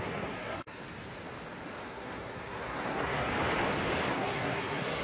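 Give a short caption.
Sea surf breaking over boulders and washing onto a rocky, pebbly shore.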